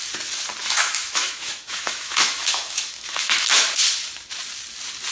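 Plastic wrap and bubble wrap crinkling and crackling as a small packaged item is unwrapped by hand, a run of irregular sharp crackles that are loudest a little past halfway.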